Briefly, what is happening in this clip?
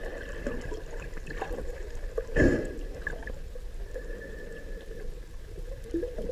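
Underwater ambience picked up by a submerged camera.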